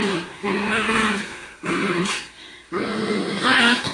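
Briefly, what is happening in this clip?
Small dog growling in play.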